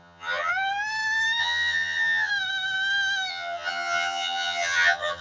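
A woman in labour screaming in pain: one long high scream that rises at the start and is held for about three seconds, then breaks into a second, shorter one.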